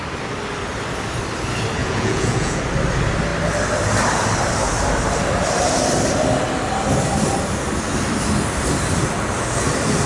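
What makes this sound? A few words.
train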